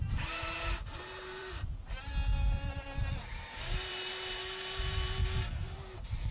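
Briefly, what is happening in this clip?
Small electric motors of a 1/14-scale RC excavator whining in repeated short starts and stops, the pitch shifting as the boom, arm and bucket are worked.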